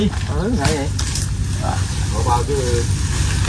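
Dry palm fronds crackling and rustling as they are pulled and shifted out of a brush pile, with faint voices talking in the background.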